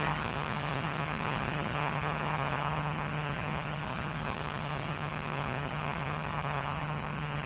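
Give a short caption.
Jet engines of the BAC TSR2 landing and rolling out.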